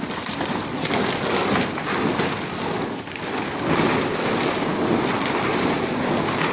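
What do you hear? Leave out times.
Groundnut seed tumbling and rattling across a woven plastic sheet as two men lift and rock it, with the rustle of the sheet, a dense continuous patter. The seed is being mixed so the freshly sprayed seed-treatment coats every kernel.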